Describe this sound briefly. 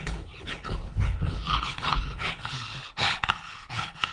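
A pug panting and scuffling as it runs about on carpet in a burst of post-bath zoomies, with scattered short thumps and clicks.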